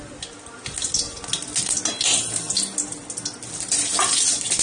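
Mustard seeds and a dry red chilli sizzling and crackling in a little hot oil in a wok as a tempering, picking up about a second in, with a metal spatula stirring and scraping the pan.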